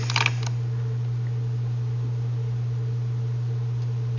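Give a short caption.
A steady low hum.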